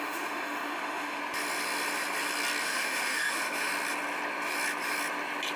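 Wood lathe running with a steady hum while abrasive paper rubs on the small spinning flame-shaped turning. About one and a half seconds in, a turning chisel takes over, cutting the spinning piece with a louder scraping hiss.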